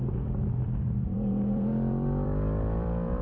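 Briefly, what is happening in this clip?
Yamaha R1's inline-four racing engine heard from onboard, revving up through the gears and dropping off under braking several times.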